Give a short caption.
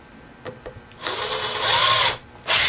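Cordless drill driving a screw into a board.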